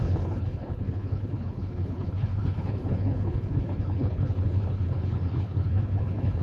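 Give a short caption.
Multi-tone chord horn of the train's EMD GT26CW diesel locomotive, sounding in two blasts.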